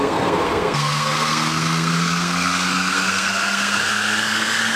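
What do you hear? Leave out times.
Supercharged BMW M54 2.5-litre straight-six making a full-throttle dyno pull in fifth gear.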